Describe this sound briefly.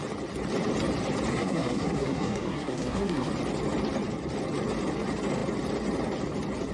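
Steady rain falling, a dense even patter that swells louder a few times and eases back.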